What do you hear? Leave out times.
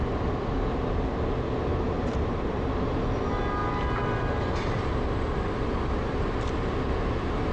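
Steady city street traffic noise, a constant rumble of passing and idling vehicles.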